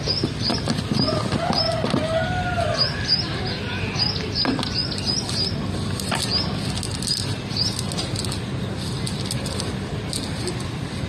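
Scattered sharp slaps and rustles as caught fish are worked out of a cast net on grass, the loudest about five seconds in. A bird chirps over it again and again in short, high, falling notes.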